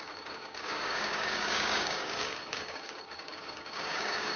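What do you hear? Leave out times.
Electric willow-rod splitting machine running, its motor giving a steady high whine.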